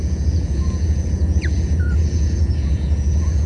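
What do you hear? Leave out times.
Steady low rumble under outdoor ambience, with insects trilling in a high, pulsing band and scattered short high chirps.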